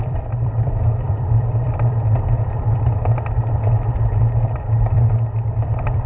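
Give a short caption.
Bicycle riding noise picked up by a handlebar-mounted GoPro: a steady low rumble of wind and tyres rolling on pavement.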